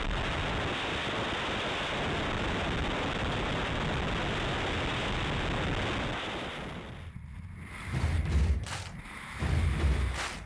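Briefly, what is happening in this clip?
Freefall wind rushing over the camera's microphone, a steady loud noise.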